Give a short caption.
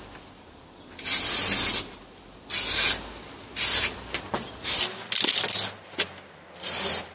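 Aerosol spray-paint can spraying a steel frame in many short hissing bursts, with brief pauses between them.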